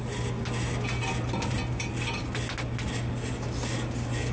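Wire mesh grill basket clinking and rattling against the metal grill grate and rotisserie spit as it is lowered into place, a few sharp metallic clanks, over a steady low hum.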